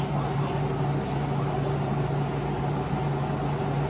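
A steady low machine hum, like a household appliance running, with a few faint clicks about the first quarter second.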